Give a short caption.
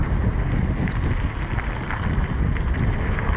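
Wind buffeting the microphone while a mountain bike descends a gravel road at speed, with the tyres crunching and crackling over loose gravel throughout.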